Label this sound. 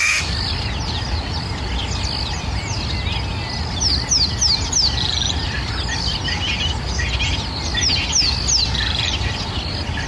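bird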